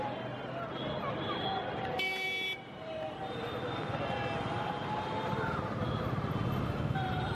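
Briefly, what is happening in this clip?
Busy street noise: traffic and people talking, with vehicle horns honking.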